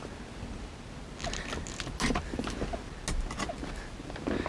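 Handling noises: rustling and a few sharp clicks, the loudest about two seconds in, as hands and pliers work at the wiring under a car's passenger seat.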